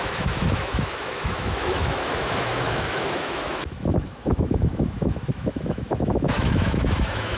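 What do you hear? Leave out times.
Wind buffeting the microphone and water rushing along a sailboat's hull while it sails in open water. The sound comes in several short clips that change abruptly.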